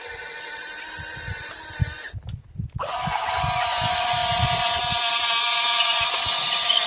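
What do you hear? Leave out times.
RC model excavator's motors whining in steady tones that start and stop abruptly as the machine is worked.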